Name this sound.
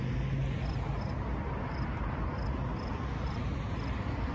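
cricket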